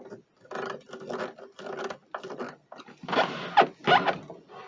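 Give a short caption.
Hand screwdriver tightening a hinge screw on a Roland RE-150 Space Echo's cabinet.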